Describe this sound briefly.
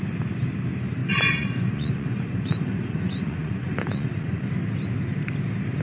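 Steady low rumble from a bridge girder launcher, with faint rapid high-pitched ticking throughout.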